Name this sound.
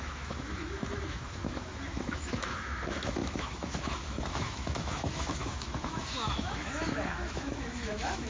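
horse hooves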